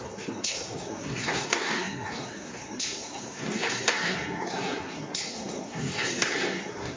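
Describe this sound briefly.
Paper cake tray forming machine running.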